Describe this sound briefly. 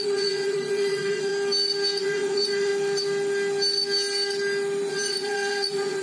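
CNC router spindle whining steadily at high speed as its small carving bit cuts a relief into a wooden panel. It is one unbroken high tone with fainter overtones above it.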